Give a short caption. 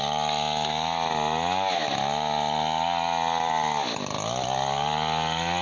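Stihl MS 070 two-stroke chainsaw ripping lengthwise through a gmelina beam at full throttle under load.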